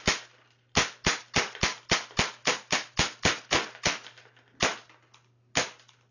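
CO2-powered MAC-11-style airsoft gun firing on semi-auto: about twenty sharp shots. They come a few at a time at first, then as a quick run of about four a second, then as a few spaced single shots near the end.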